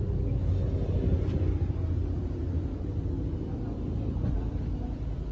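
2009 Mercedes GL450's V8 engine idling, heard at the rear of the vehicle as a steady low rumble. The idle is smooth, a sign of an engine in good order.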